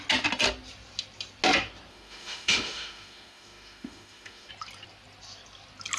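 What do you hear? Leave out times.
Hard plastic clacks and knocks of a small ultrasonic cleaner's basket being handled against its steel tank.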